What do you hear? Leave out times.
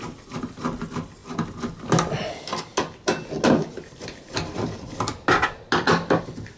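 Irregular metallic clicks and clatter of a Phillips screwdriver working loose the heatsink screws in a desktop PC's steel case, with the heatsink and fan shroud knocked and handled as they come free.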